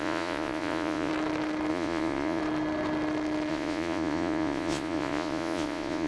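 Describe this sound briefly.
Electric motor and pusher propeller of a Multiplex EasyStar FPV model plane, heard through the onboard camera, giving a steady high drone at constant throttle.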